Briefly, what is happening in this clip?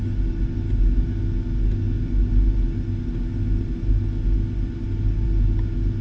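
Cabin noise of a Boeing 757 taxiing: a steady low rumble with a faint hum, from the jet engines at idle and the aircraft rolling along the taxiway.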